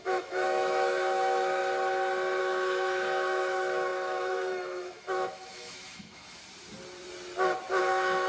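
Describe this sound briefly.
1907 Baldwin 0-6-0 steam locomotive No. 58.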